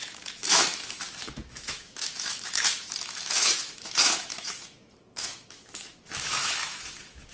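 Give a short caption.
Foil trading-card pack wrappers crinkling and tearing open in the hands, in a run of irregular rustling surges.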